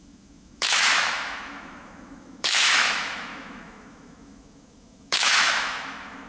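Four shots from a Ruger 10/22 .22 rimfire rifle at uneven intervals of one to three seconds, the first about half a second in. Each is a sharp crack that trails off over about a second.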